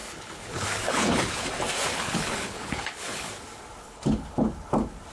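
Three dull knocks in quick succession, about a third of a second apart. They follow a stretch of rustling noise and a single sharp click.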